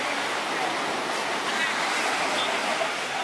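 Small waves breaking and washing up on a sandy beach: a steady, even rush of surf.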